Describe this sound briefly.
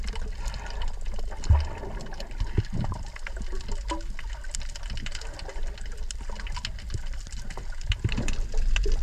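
Underwater ambience picked up by a diver's camera.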